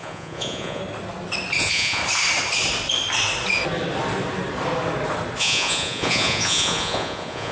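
Table tennis ball clicking off the STIGA table and the players' bats in two short rallies, a quick run of bright pocks starting about one and a half seconds in and another about five and a half seconds in.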